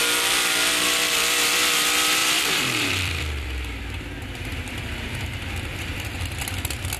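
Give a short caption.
Pro Mod four-wheel-drive pulling truck's Hemi V8 engine at full throttle under load.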